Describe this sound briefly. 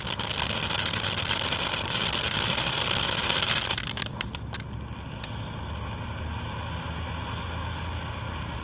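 180° fireworks fountain (P3112) spraying sparks with a loud hiss and crackling.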